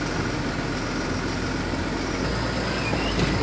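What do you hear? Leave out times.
Cabin noise of a moving vehicle.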